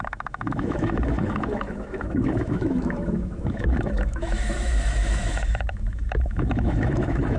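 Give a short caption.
Scuba diver breathing through a regulator underwater.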